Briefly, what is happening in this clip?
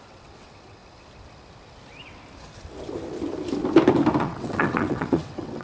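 A small composite bowling ball rolling on wooden boards.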